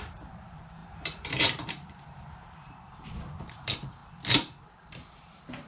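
Metal parts of an Agri-Fab tow-behind spreader (cross brace, bend support and hitch) clinking and knocking together as they are lifted and their bolt holes lined up: a handful of separate sharp clinks, the loudest about four and a half seconds in.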